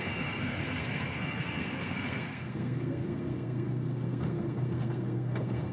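Jet airliner in flight: a steady rush of engine noise with a high whine, giving way about two and a half seconds in to the lower, steady hum heard inside the passenger cabin.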